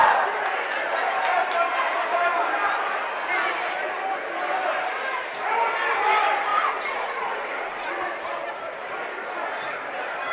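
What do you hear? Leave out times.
Gymnasium crowd at a high school basketball game, many voices chattering and calling out at once, with a basketball bouncing on the hardwood court.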